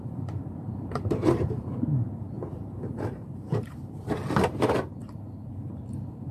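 A person eating: chewing and mouth noises mixed with scattered small clicks and rustles of handling, the loudest cluster about four and a half seconds in.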